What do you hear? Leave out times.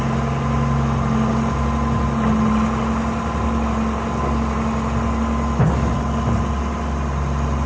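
Diesel engine of a John Deere 690B excavator running steadily as the machine tracks away.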